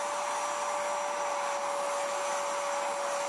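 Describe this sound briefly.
Gas-fired crucible furnace burning: a steady rush of the burner flame with a faint steady hum.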